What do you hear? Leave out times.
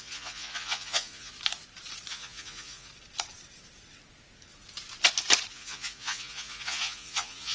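Foil sachets of gold eye patches crinkling as they are handled and shuffled, in several bursts with quieter gaps between, and a few sharp clicks.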